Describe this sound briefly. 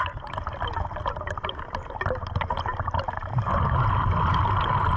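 A diver breathing through a regulator underwater.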